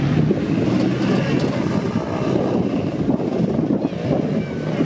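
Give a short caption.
Jeep Wrangler engine running.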